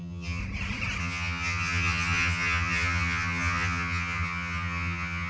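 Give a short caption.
A large flock of crows cawing together in a continuous din.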